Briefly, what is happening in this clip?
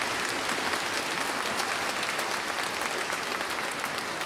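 Concert audience applauding steadily, a dense patter of many hands clapping, which starts as the choir and orchestra fall silent.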